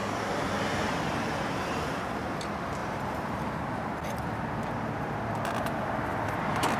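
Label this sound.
background noise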